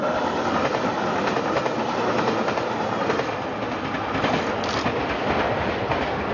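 Nanpu limited express diesel multiple unit passing close by, its wheels clattering over the rail joints. The sound fades as the train pulls away near the end.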